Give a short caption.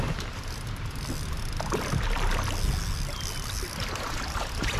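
Water splashing as a hooked bass thrashes at the surface beside a kayak, in several sharp splashes, over a low wind rumble on the microphone.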